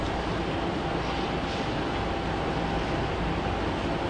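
Steady low rumble and hiss of room noise, with a faint steady hum.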